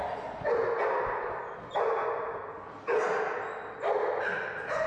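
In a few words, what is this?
dog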